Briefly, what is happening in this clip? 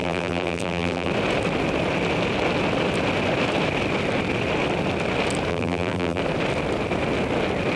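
Wind rushing over the microphone of a camera on a cyclocross bike ridden fast along a dirt and leaf trail, mixed with tyre noise and a steady high whine.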